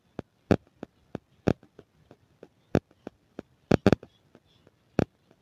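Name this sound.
flour pouring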